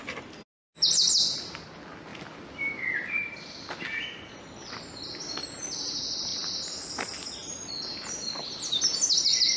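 Songbirds singing in trees, a mix of high chirps and quick trills that grow busier and louder toward the end. The sound cuts out completely for a moment just under a second in.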